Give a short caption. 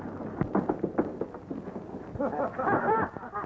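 An old film soundtrack with a dull, narrow sound.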